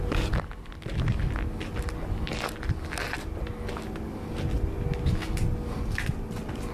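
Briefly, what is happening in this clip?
Irregular footsteps crunching on dry dirt as the person holding the camera walks forward, over a steady low rumble and a faint hum.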